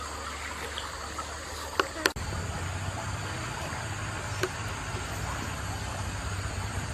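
Steady outdoor hiss of running water with insects, broken by two sharp clicks about one and a half seconds in; after an abrupt change a low rumble sits under it.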